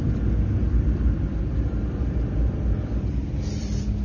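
Car driving on a mountain road, heard from inside the cabin: a steady low rumble of engine and tyres. A short burst of hiss comes near the end.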